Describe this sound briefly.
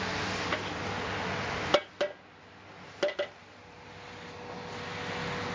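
Long beans stir-frying in a large wok.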